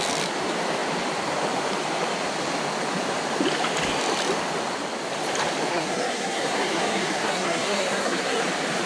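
Steady rush of a shallow, clear creek running over stones and pebbles.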